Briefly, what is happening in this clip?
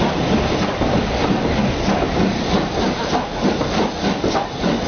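BR Standard Class 5MT 73096, a two-cylinder 4-6-0 steam locomotive, working steam as it pulls away at low speed, heard close up from its cab: exhaust, hissing steam and wheels running over the rails.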